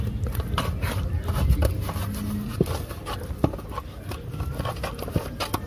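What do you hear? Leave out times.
Hands rubbing spice powder into raw catfish pieces on a wide aluminium plate: wet squishing and frequent small clicks and taps of the fish against the metal, over a low rumble.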